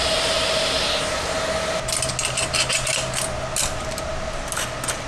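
Stainless steel exhaust fittings and tools being handled on the bench: a quick, uneven run of sharp metallic clicks and clinks with a dull knock near the end. Before that, a steady hiss stops about a second in, over a faint steady hum.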